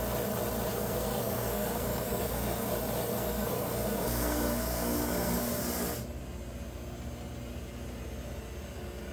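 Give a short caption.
Jet JWDS-2244OSC oscillating drum sander taking a little over 1/32 inch off the face of a 14-inch-wide slab: a loud steady hiss of abrasive on wood over the machine's running noise.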